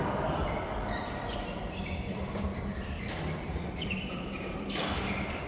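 Irregular sharp hits of a doubles ball-and-racket rally, roughly one a second, ringing in a large indoor hall over a low steady hum.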